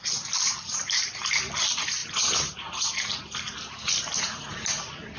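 Leaves and twigs rustling and crackling as macaques shift about in a leafy tree, in short irregular bursts a few times a second, with one sharp snap near the end.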